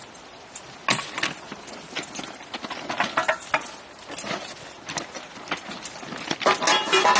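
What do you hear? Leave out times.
Irregular metallic clinks and knocks of thermite rail-welding gear being handled.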